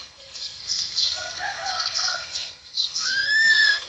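Repeated short, high chirps, then about three seconds in a single drawn-out animal call that rises in pitch and holds for under a second, the loudest sound.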